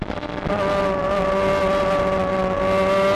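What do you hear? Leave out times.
Race car engine running hard on track, its pitch climbing and dropping repeatedly through gear changes and lifts, with brief breaks where the throttle comes off.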